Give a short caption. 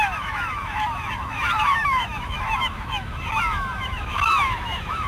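Many gulls calling at once.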